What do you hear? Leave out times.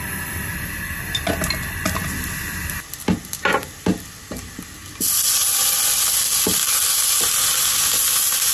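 Meat-stuffed green peppers frying in oil in a Staub cast-iron pot, with a steady sizzle. A few sharp clinks come first.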